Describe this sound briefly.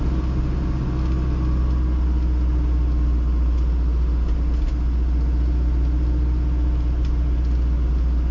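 Troller 4x4 driving along: engine and road noise as a steady low rumble.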